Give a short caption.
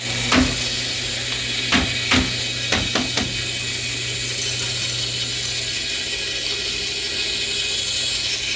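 Bandsaw motor running with a steady hum.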